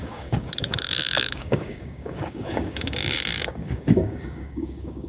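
Fishing reel ratcheting in two short bursts of fast clicking, about a second in and again about three seconds in, with a big catfish on the line. A few faint knocks come in between.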